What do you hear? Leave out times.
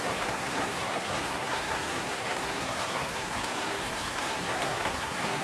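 Steady rain falling.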